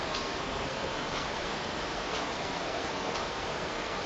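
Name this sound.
clock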